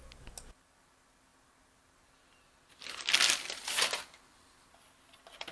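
Clear plastic packaging crinkling as it is handled, in a burst of about a second roughly three seconds in, with a few short rustles near the end.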